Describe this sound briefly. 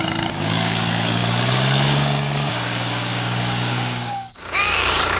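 Tractor engine idling steadily.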